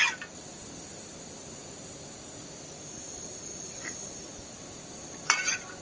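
An MSR WhisperLite camp stove burner hissing steadily, with a metal slotted ladle clinking against a small pot right at the start and again about five and a half seconds in.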